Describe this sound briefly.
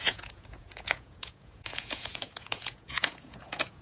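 Hands handling glossy photocards and paper and plastic packing materials: short crisp rustles, crinkles and clicks as cards are shuffled and laid out.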